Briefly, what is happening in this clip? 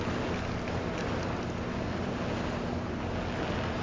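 The engine of a tow tractor running steadily with a low, constant hum as it slowly hauls a shrink-wrapped subway car on a wheeled transporter.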